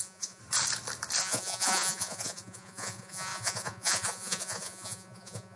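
Crinkly plastic-foil trading-card pack wrapper being torn open and handled, in irregular crackling bursts, strongest about a half to one and a half seconds in and again around three and a half seconds in.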